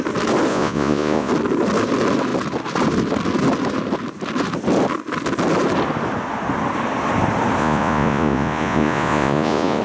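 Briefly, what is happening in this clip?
Gale-force wind blasting across the microphone: a loud, rough rush broken by sudden gusts and flutters.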